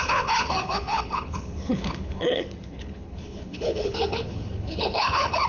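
A young child laughing in runs of quick, high-pitched giggles, with one short, sharp burst of laughter about halfway through that is the loudest sound, and the giggling starting up again near the end.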